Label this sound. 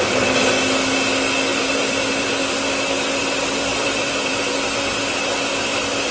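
blender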